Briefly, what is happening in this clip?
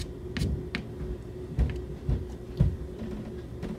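Pastel stick scratching across paper in a string of short, irregular strokes as colour is laid onto a small study. A faint steady hum runs underneath.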